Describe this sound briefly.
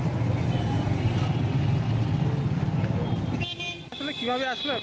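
Busy street noise.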